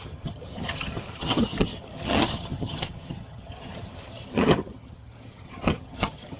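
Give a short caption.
Plastic body of an Ozito 36V cordless lawn mower and its cardboard box being handled: a string of scrapes, rustles and knocks as the mower is lifted out onto grass and its battery compartment cover is opened.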